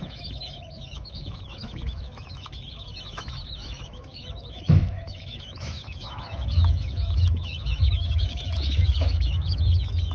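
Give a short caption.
A small flock of young blue-breasted quail (king quail) chirping softly and continuously, with a few sharp knocks scattered through.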